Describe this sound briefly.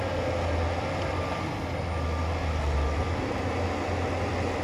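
Heavy diesel earthmoving machinery running under work, with a faint repeating beep in the first part.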